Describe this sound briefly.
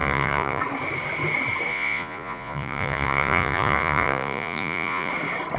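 Underwater sound of scuba regulators.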